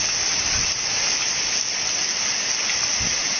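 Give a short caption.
Heavy thunderstorm rain falling steadily, an even hiss.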